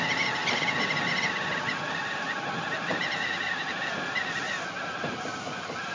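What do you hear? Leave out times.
Keihan electric commuter train running at speed, heard from inside the front car: a steady rumble of wheels on rail under a high, wavering whine from the drive.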